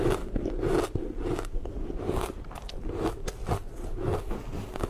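Close-up chewing of green powder-coated ice, with a run of hard, irregular crunches as it breaks between the teeth.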